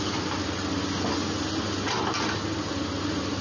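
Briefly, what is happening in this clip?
Soil being loaded into a yellow plastic toy dump truck's bed: a steady mechanical hum throughout.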